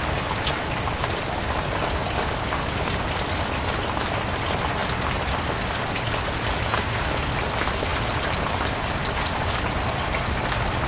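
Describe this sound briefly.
Heavy rain falling steadily, with scattered sharp ticks of single drops striking a surface.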